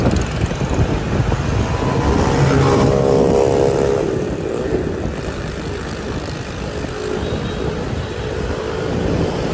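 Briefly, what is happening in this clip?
City street traffic heard from a moving motorbike.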